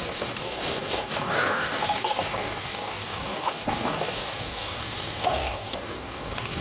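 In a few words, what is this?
rustling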